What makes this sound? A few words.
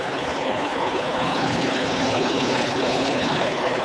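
truck engine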